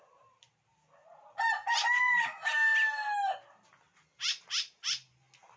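A rooster crowing once, about two seconds long, the loudest sound here. Three quick high chirps from small birds follow.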